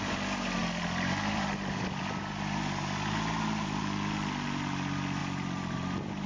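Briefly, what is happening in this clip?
Kubota B7100 compact tractor's three-cylinder D750 diesel engine running steadily as the tractor is driven around.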